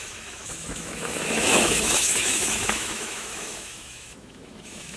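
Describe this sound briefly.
Mountain bike tyres rushing over a loose dirt trail as the bike passes close by.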